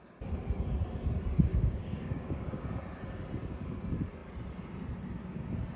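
Jet aircraft noise across an airfield: a steady rumble that comes in about half a second in.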